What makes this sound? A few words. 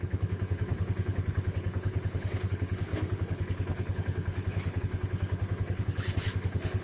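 engine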